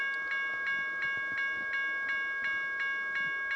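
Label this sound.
train horn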